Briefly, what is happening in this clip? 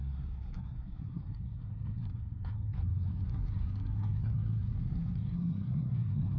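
1981 VW Beetle 1200's air-cooled flat-four engine running under way, heard from inside the cabin.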